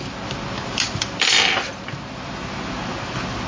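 A smartphone's back panel being unclipped and pulled off by hand: light clicks about a second in, a short louder scrape around a second and a half, and a few more clicks near the end.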